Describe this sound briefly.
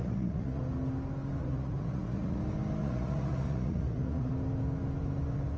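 Lotus Exige V6's supercharged 3.5-litre V6 at full throttle on track, heard from an action camera mounted on the car's flank. The engine note climbs steadily in pitch through each gear and drops back at every upshift, several times over, with short lifts between.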